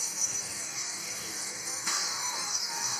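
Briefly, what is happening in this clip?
Ikarus 280 bus standing with its Rába D10 diesel idling low.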